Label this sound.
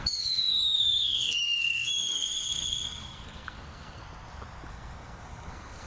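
firework fountain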